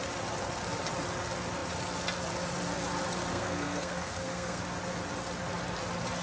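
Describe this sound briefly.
Meat cutlets sizzling in oil on a flat-top griddle, a faint steady frying hiss with a low, even hum underneath.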